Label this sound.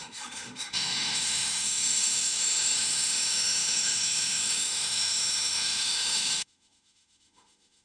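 hand sanding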